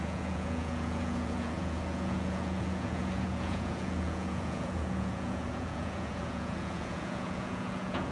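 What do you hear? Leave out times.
Caterpillar 320B excavator's diesel engine running steadily under load as the machine digs through rubble and swings its bucket.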